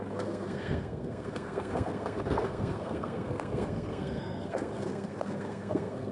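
Hooked brown trout thrashing and splashing at the surface against the side of a boat, with a few sharp splashes in the second half. Under it the boat's motor hums steadily at slow trolling speed, and water sloshes along the hull.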